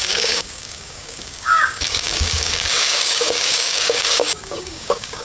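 Chopped onions frying in hot oil in a pan, a steady sizzle that breaks off about half a second in, comes back for a couple of seconds and drops away near the end. A short bird call about one and a half seconds in.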